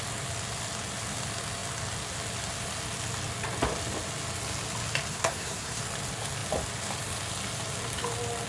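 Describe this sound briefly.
Mixed vegetables sizzling as they stir-fry in a non-stick pan, a steady hiss.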